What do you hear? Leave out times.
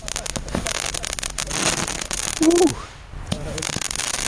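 Consumer fireworks going off.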